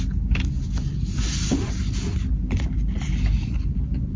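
Tarot cards being slid over a wooden tabletop and picked up by hand: faint scraping of card stock with a few soft taps.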